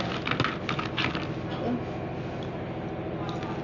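Electric hair clipper humming steadily while a plastic number 3 guard comb is clicked onto it, with a cluster of sharp clicks in the first second or so.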